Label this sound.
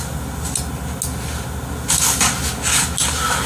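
clicks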